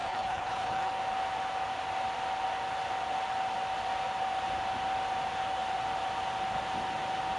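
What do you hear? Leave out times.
Steady mechanical hum of a ferry's machinery and ventilation, with a constant mid-pitched whine over an even rushing noise.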